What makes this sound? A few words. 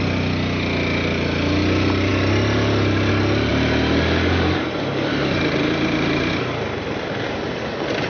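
motorcycle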